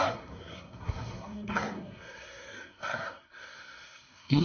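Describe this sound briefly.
A man breathing hard through the burn of a superhot chilli.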